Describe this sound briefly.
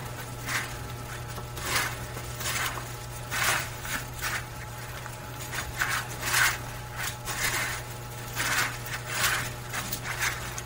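Chicken pieces pressed and turned by hand in a bowl of dry breadcrumbs: irregular soft rustling and scraping of the crumbs, over a steady low hum.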